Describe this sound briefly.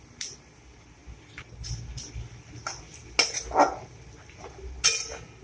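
Flat metal spatula scraping and knocking against a metal kadai while coarsely ground spices are stirred and fried in oil. The strokes are irregular.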